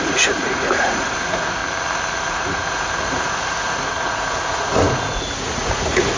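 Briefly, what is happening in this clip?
Hushed whispering between hunters.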